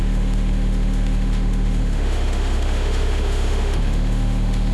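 Car audio system played at high volume, its subwoofers carrying heavy sustained bass notes that change every second or two.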